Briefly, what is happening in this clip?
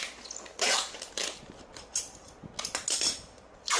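Packing tape being pulled off the roll and pressed onto a cardboard box.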